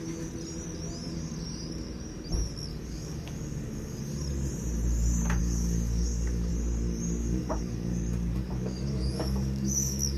Halesworth market town; sounds of summer through the attic skylight - Swifts race and scream across the roof tops - real fun
It is a hot blue sunny Sunday 27 degC. People relax in the heat, taking it easy in their gardens. Traffic is light. I am in the attic in a creaky chair. The skylight is wide open, grateful for the small breeze, as gangs of young swifts rocket past, super fast, very close, screaming across the tiles, through gaps between houses and then high into the air, wind rushing though their wing feathers. Am envious, it looks and sounds fantastic fun. Later a goldfinch sings a little from the old TV aerial and distant pigeons coo.